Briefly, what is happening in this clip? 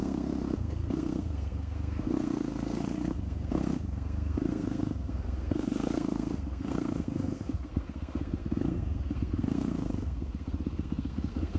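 Dirt bike engine running as the bike is ridden, its pitch rising and falling with the throttle.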